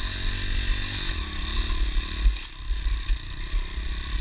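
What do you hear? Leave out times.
Honda CRF110 pit bike's small four-stroke single-cylinder engine running steadily under way, with only small changes in revs and a strong low rumble underneath.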